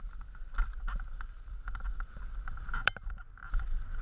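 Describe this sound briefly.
Mountain bike coasting down a rocky dirt trail, heard from a helmet-mounted camera.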